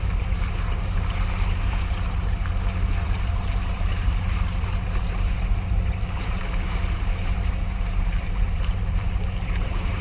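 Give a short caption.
Small sea waves washing and sloshing against concrete breakwater blocks over a steady low drone.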